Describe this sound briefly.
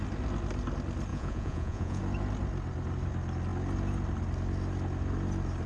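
Polaris 6x6 ATV engine running steadily under way while carrying a load of firewood, heard up close from a mount on the machine, its pitch shifting slightly now and then.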